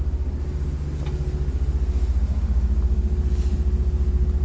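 Passenger train running along the track, heard from aboard as a steady low rumble with a faint steady hum above it.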